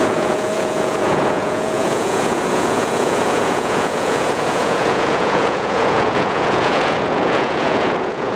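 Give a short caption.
Wind rushing over the camera on a Multiplex Easystar RC plane in flight.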